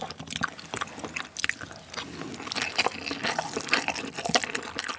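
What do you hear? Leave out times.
Wooden spoon stirring and pressing through rice mixed with seasoned cockle sauce in a ceramic bowl. It makes a continuous wet, sticky squelching full of small clicks.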